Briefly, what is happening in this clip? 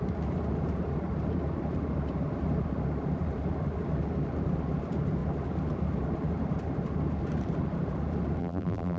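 Ride ambience inside a moving bus: a steady low rumble of engine and road noise that never lets up.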